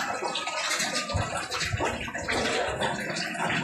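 A cat lapping water from a basin: faint, quick wet licks and small splashes, with two soft low thumps about one and a half seconds in.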